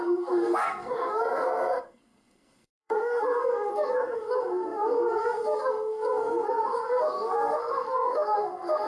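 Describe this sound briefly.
A pack of wolves howling together in a continuous, overlapping chorus from a television.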